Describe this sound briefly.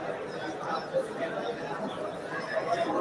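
Indistinct background chatter of several people talking at once, with no one voice standing out.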